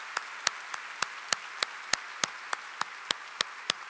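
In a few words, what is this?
applause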